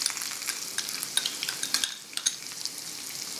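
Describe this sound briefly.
Chopped onion sizzling in hot oil in a nonstick frying pan, stirred with a wooden spatula that scrapes across the pan in many short strokes.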